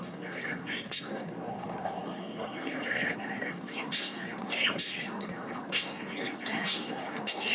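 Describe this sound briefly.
Cockatiels bathing in a shallow plastic tub of water, flapping their wings and splashing in short spurts, with sharp squawks and chirps scattered throughout.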